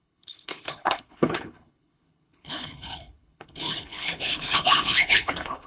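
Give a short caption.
Steel parts of a spokeshave scraping and rubbing against each other as a flat blade piece is worked against the steel square-tube body, in several short bursts with small metallic clicks between them.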